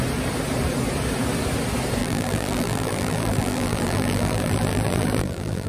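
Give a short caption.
Mountain stream rushing over rocks: a steady, even rush of white water.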